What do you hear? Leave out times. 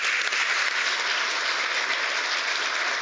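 Large audience applauding: dense, steady clapping that breaks out suddenly and holds at an even level.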